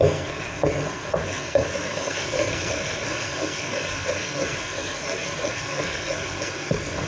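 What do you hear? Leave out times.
Wooden spoon stirring and scraping fried onion paste with ground spices in a metal pot, over a steady sizzle of frying.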